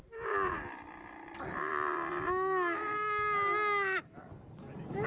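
A dromedary camel bellowing: a long call with a wavering pitch of about four seconds, then a second call starting about a second later.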